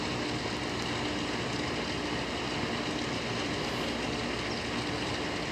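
Steady ambient noise: an even hiss with a faint steady low hum and no distinct events.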